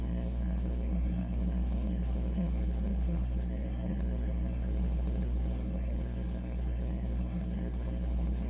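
Steady electrical mains hum with a stack of higher overtones and a faint hiss, unchanging throughout.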